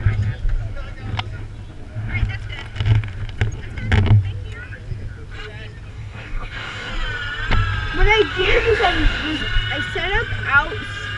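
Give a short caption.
Wind rumbling on the microphone, with indistinct voices talking.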